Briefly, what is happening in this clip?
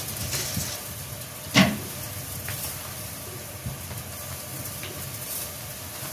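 Hands folding and pinching soft dough pastries on a floured wooden board.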